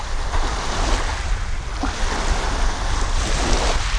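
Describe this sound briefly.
Strong wind rumbling on the microphone over sea waves washing on the shore.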